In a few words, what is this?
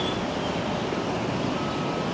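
birds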